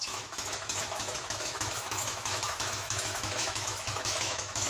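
Rapid, irregular punches landing on a hanging heavy bag, over a steady low hum.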